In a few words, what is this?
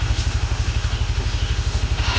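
utility vehicle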